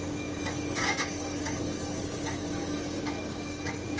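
Disk drive heads seeking with irregular ticks as files copy from a floppy disk to an old hard disk, over a steady low hum.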